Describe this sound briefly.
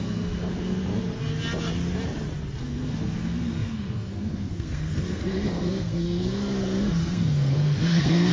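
Side-by-side UTV engine revving hard as it races along a dirt track, its pitch climbing and dropping again and again through throttle and shifts.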